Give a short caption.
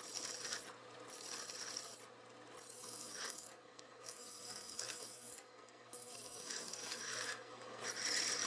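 A 7/16-inch stubby twist drill in a Bridgeport milling machine drilling steel, cutting in about a dozen short bursts, each with a high-pitched squeal, over the steady hum of the spindle.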